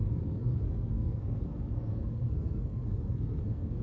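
Car driving on a rain-wet road, heard from inside the cabin: a steady low rumble of engine and tyre noise.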